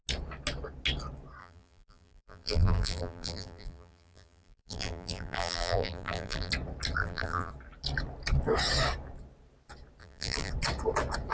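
Close-miked eating sounds of two people eating rice and spicy mutton curry by hand: wet chewing, lip-smacking and squelching, in bursts with short pauses. About five and a half and eight and a half seconds in come two longer hiss-like sounds.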